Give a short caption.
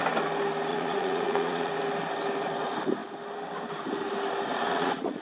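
Hydraulic excavator's diesel engine running steadily with a constant hum.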